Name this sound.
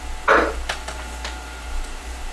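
room tone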